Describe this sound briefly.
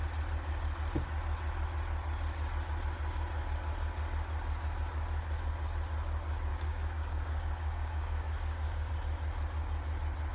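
Heavy military truck diesel engine idling with a steady low rumble.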